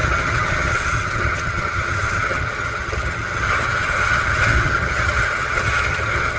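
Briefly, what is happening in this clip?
Steady rush of whitewater rapids around a paddled raft, with a low rumble of wind buffeting the microphone.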